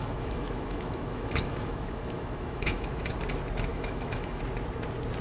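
A wire being landed in a screw terminal on a circuit board: a few faint clicks and small scrapes as the wire goes into the terminal block and the terminal screw is worked, over a low steady background hum.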